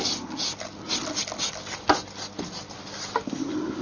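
Quick scratchy strokes of a brush sweeping metal swarf off a milling-machine vise, about six in the first second and a half. A few light clicks and taps follow.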